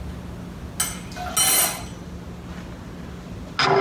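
Glassware knocking on a kitchen countertop: a click about a second in, a short clattering scrape soon after, and a sharp knock with a brief ring near the end as a glass tequila bottle is set down.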